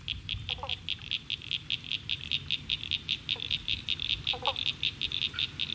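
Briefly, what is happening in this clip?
Frog calling.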